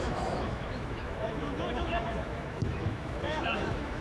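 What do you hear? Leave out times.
Voices calling and shouting during a football match, in scattered bursts, with a few sharp thuds of the ball being kicked.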